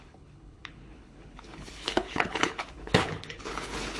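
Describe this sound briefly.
Plastic shopping bag and packaging crinkling in several spells as items are handled and unpacked, with a few sharp knocks in between.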